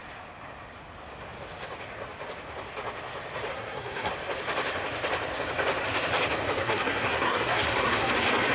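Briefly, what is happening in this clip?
LNER A4 Pacific steam locomotive 60009 'Union of South Africa', a three-cylinder 4-6-2, passing at speed.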